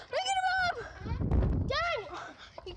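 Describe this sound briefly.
Swing set squeaking as it is ridden back and forth.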